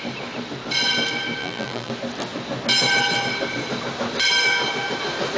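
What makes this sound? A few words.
steam locomotive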